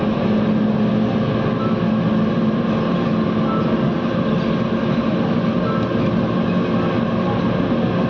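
Mumbai Monorail train running at steady speed, heard from inside the car: an even running noise with a constant motor hum.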